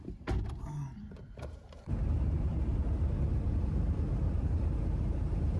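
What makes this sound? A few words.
car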